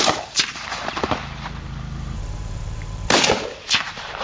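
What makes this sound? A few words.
rifle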